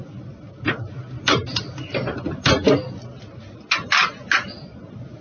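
Hand-held piezo gas lighter clicking several times, sharp separate clicks, as a gas stove burner is lit.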